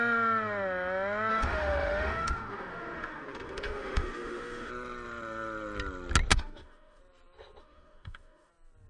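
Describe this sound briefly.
Small outboard engine on a wooden racing boat running hard.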